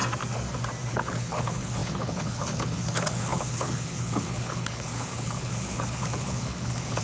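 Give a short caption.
Hands working the plastic tail-light bulb socket and trim behind the trunk side panel of a 2016 Ford Focus SE: scattered light clicks and knocks over a steady low hum.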